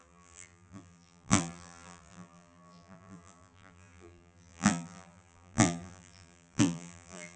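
A long knife chopping into a durian's thick spiky husk along its seam to split it open. There are five sharp blows: one alone, then four more about a second apart in the second half.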